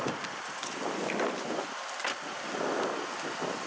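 Wind buffeting the microphone and handling noise from a handheld camera being carried, loudest as a low rumble right at the start, with a single sharp click a little past two seconds in.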